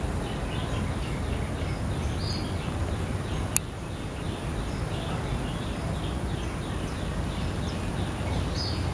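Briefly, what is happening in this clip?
Outdoor yard ambience: birds chirping.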